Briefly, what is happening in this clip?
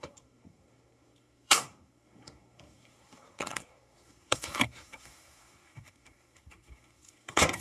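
Maytag Bravos MCT top-load washer agitating on a power wash cycle.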